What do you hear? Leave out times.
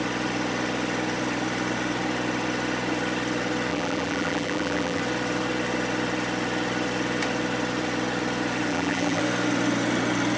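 Green compact tractor with front loader running steadily, its engine note shifting a couple of times as it works.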